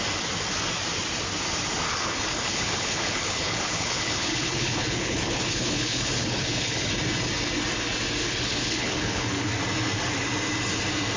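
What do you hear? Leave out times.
Fire Scout unmanned helicopter running on deck with its rotors turning: a steady turboshaft engine and rotor noise with a thin high-pitched whine over it.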